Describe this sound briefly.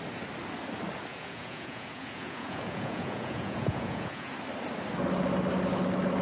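Torrential rain pouring down steadily, with a few sharp clicks.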